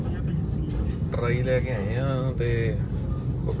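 Steady low road-and-engine rumble inside the cabin of a moving Suzuki Swift, with a voice talking over it in the middle.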